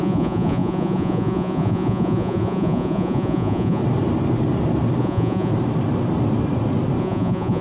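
Steady low rushing room noise from ventilation, unchanging throughout.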